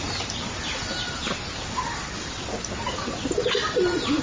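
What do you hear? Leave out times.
Domestic pigeons cooing in low, repeated calls, with several short bursts of wing flapping.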